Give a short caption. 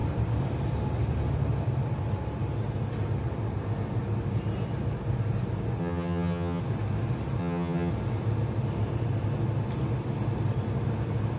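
A steady low rumble with a faint hum running under it, with no change in level, and a few faint light clicks.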